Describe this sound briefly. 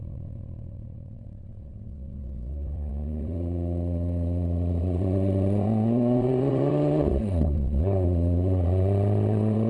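Porsche 997 GT2 RS twin-turbo flat-six through a GMG World Challenge GT exhaust, heard right at the tailpipe while driving.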